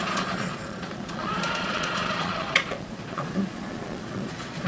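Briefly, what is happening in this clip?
JVC XL-MC222 200-disc CD changer's disc-changing mechanism running.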